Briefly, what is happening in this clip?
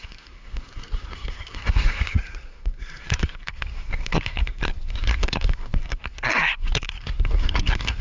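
Seawater splashing and sloshing around a small camera held at the nose of a surfboard, with many irregular knocks and rubs from a hand on the camera housing over a fluctuating low rumble.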